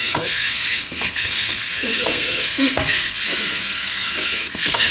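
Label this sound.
robot motor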